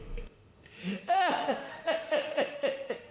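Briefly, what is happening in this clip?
A man laughing in a rapid run of short "ha" syllables.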